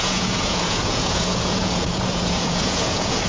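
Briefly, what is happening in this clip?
Hyundai Porter 4WD truck driving on a rough gravel forest road: a steady engine drone with scattered knocks and rattles over the stones.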